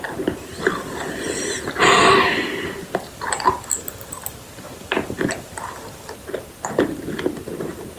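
A child chewing a soft flavoured snack, with faint wet clicks and smacks of the mouth; a brief louder breathy rustle about two seconds in.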